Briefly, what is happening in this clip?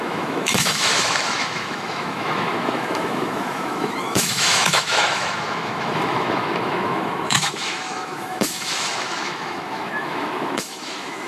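Aerial fireworks shells bursting in the sky.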